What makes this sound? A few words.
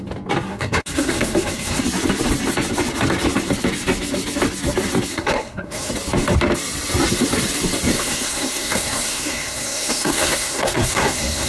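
kitchen sink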